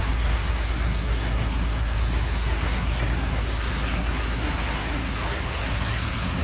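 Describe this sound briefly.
Steady rush of wind and water over a constant low drone, heard aboard a moving cruise boat.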